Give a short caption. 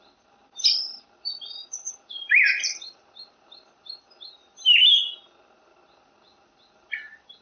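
Male Siberian thrush singing.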